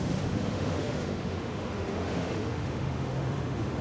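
Steady rumble of passing road traffic.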